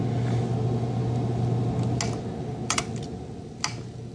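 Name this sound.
air conditioner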